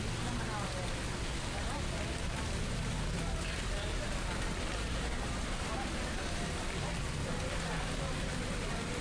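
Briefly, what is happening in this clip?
Street ambience: indistinct voices of passers-by over a steady hiss and a low traffic rumble.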